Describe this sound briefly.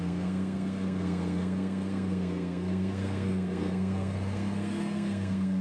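Elphinstone R1600G underground loader's diesel engine running steadily while mucking.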